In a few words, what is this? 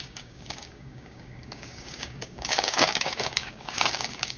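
card pack wrapper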